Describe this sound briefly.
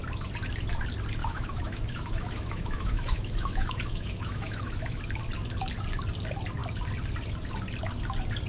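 A steady patter of dripping, trickling water with scattered small ticks over a low hum.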